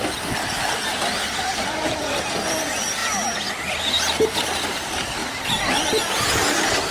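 Several electric 2WD short-course RC trucks racing, their motors whining and sliding up and down in pitch as they accelerate and brake, with a couple of short knocks around the middle.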